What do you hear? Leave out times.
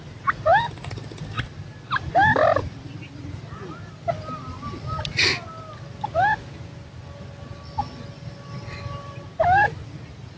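Grey francolin giving soft, quiet call notes: many brief rising chirps scattered throughout, with a few longer held notes.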